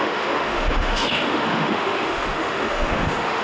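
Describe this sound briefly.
River water running steadily, a constant rush.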